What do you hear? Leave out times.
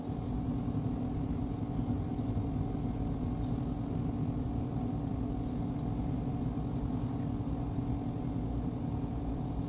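A steady machine hum with an even background noise that does not change, with a few faint ticks over it.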